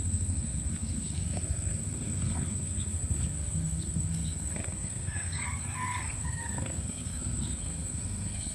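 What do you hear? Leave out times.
Roosters crowing several times.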